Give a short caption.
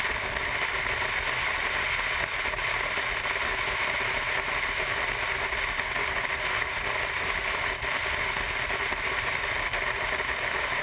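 Motorcycle cruising at a steady highway speed, heard from a camera mounted on the bike: an unbroken mix of engine noise and wind rushing past the microphone, with no change in speed.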